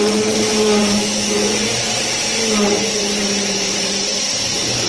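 CNC machining center's 63 mm eight-insert facing head milling a metal plate at 960 rpm and 8,000 mm/min feed: a loud, steady whirring cutting noise with a pitched hum under it that shifts about three seconds in.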